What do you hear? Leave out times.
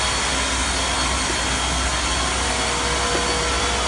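Steady running noise of an automatic bottle-labeling line: the slat conveyor and self-adhesive sticker labeler running together.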